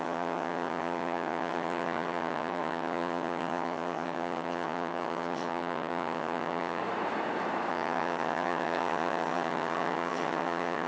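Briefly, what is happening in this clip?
Steady city street traffic noise: cars and taxis passing.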